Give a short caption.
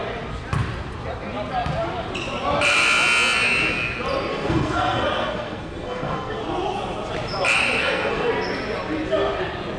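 Basketball being dribbled and bouncing on a hardwood gym floor, with scattered knocks, short high squeaks and players and spectators calling out, all echoing in a large hall.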